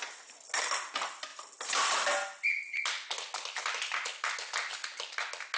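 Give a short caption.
Showdown rally: the ball, which has small metal pellets inside, rattling as it rolls across the wooden table, with sharp knocks as the bats strike it and it bangs off the side walls.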